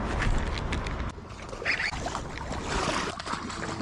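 Hooked striped bass thrashing and splashing at the water's surface while being reeled toward the shore, in several short splashes. A low rumble runs under the first second or so.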